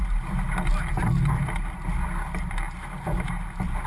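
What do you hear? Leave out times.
Water rushing and splashing along an outrigger canoe's hull as the crew paddles, with a low rumble throughout and irregular louder surges.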